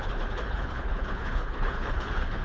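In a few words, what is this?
vehicle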